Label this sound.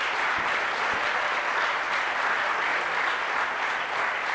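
applause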